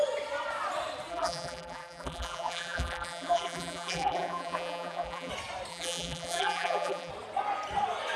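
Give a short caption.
A basketball dribbled on a hardwood gym floor, a run of short bounces, under steady talk from spectators in a large school gym.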